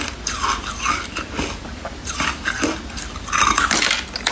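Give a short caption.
Crunching of carbonated ice.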